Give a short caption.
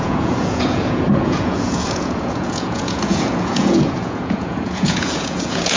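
Plastic shrink-wrap being torn open and peeled off a book.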